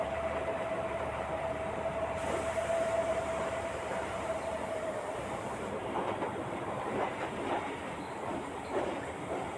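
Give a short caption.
Passenger train rolling along the track, heard from the carriage door.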